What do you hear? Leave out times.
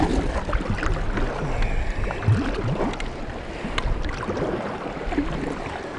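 Water splashing and trickling around a kayak as it is paddled, with small scattered clicks and drips.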